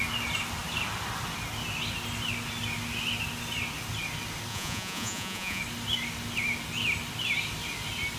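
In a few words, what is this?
bird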